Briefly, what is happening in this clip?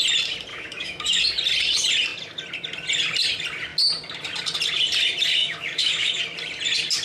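A flock of budgerigars chirping and chattering without a break, many birds calling at once.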